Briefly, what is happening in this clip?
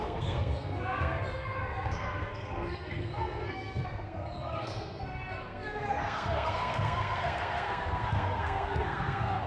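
Indoor basketball game sounds in a large, echoing gym.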